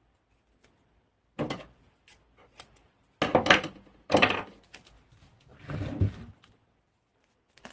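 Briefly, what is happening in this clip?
Black electrical tape being pulled off its roll and pressed around a pack of 18650 lithium-ion cells. The tape gives a few short ripping and rubbing rasps, with handling knocks on the pack.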